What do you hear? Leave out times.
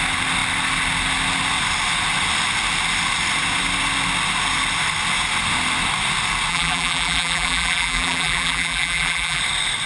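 KTM 625 SMC's single-cylinder engine running at road speed under a steady rush of wind noise on the helmet-mounted microphone.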